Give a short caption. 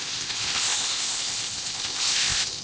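Striploin steaks searing in hot fat in a cast-iron skillet, a steady crackling sizzle.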